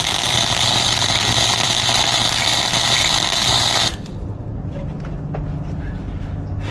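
Wire-feed welding arc crackling steadily as a bead is laid on the steel mower deck, stopping abruptly about four seconds in; after that only a few faint clicks.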